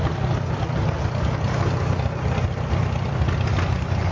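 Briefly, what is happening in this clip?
Antique farm tractor engine running steadily close by, an even low hum with no change in speed.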